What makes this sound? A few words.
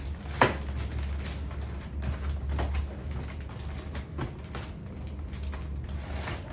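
plastic packaging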